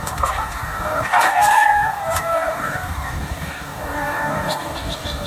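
A rooster crowing faintly once, about a second in. Near the end comes a short run of quick high ticks.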